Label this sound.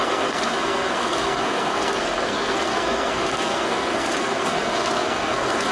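film projector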